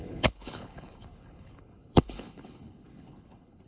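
A 5-inch canister shell firework goes off from its mortar tube. There is a sharp bang at launch, then a second and louder bang about a second and a half later as the shell bursts, followed by a few faint crackles.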